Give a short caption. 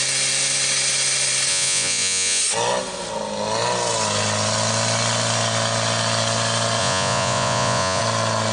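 Portable fire pump engine running hard at high revs.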